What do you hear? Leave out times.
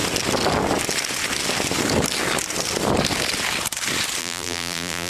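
Cross-country skis hissing and scraping over snow.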